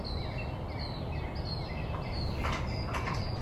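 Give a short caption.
Small birds chirping.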